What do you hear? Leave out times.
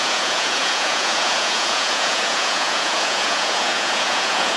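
Shypit waterfall, a mountain cascade pouring over rock steps, giving a steady rushing hiss of falling water.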